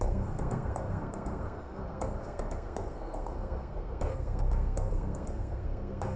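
Light, irregular clicks and taps of clear plastic lab dishes being handled, over a faint low rumble.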